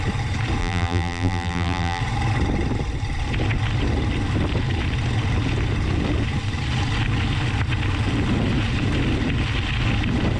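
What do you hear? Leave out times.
Mountain bike tyres rolling steadily on a gravel road, with a loud, steady low wind rumble on the action camera's microphone.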